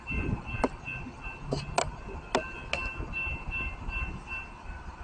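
A grade-crossing warning bell rings in an even, repeating pulse as a Metra commuter train approaches the station. Several sharp clicks cut through it, the loudest about one and a half and two seconds in.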